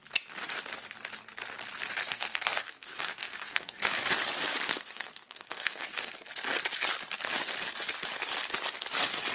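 Clear plastic film bag crinkling steadily as hands open it and pull out a belt with a metal buckle, with a few light clicks near the end.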